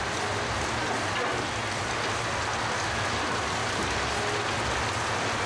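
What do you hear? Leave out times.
Steady rain falling and pattering on surfaces, with a low steady hum underneath.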